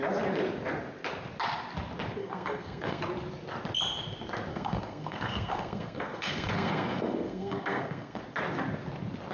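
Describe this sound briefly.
Table tennis balls clicking against bats and tables, many quick irregular ticks from play in the hall, with voices talking.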